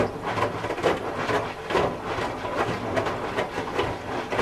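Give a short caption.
Hoover H-Wash 300 Plus front-loading washing machine with an inverter motor, tumbling a wet load: clothes flop and slosh in the turning drum over a steady low motor hum, with frequent irregular soft thuds.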